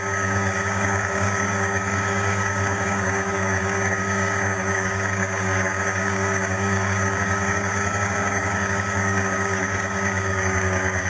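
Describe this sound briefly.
Quadcopter's electric motors and propellers running steadily in flight, heard from the onboard camera as a loud droning hum with a whine.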